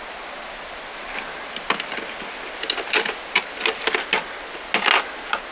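A scatter of small, sharp clicks and taps, about a dozen at uneven intervals, the loudest a sharp knock about four and a half seconds in.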